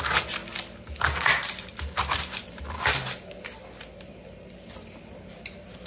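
A kitchen knife sawing through flaky croissants on paper, a run of crisp crackling crunches in the first three seconds, then much quieter cutting.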